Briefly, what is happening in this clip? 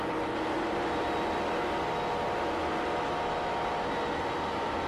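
Cummins ISL9 diesel engine and Allison B400R6 transmission of a 2011 New Flyer Xcelsior XD40 transit bus running as the bus drives, heard inside the passenger cabin: a loud steady drone with several slowly drifting tones over road noise.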